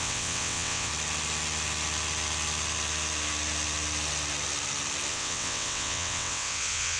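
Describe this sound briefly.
A hammer strikes about eight quick, loud blows at a mounting point of a plastic ventilation plenum box.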